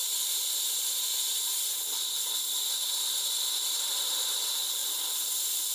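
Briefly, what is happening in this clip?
Compressed-air blow gun hissing down into a freshly reamed spark plug hole in the V10's aluminium cylinder head, blowing out the reaming debris.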